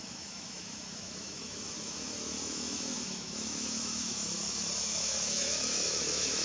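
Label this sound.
vehicle engine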